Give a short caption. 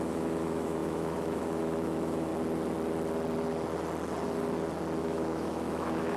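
Cessna light aircraft's piston engine and propeller droning steadily in flight, a constant pitched hum with several overtones.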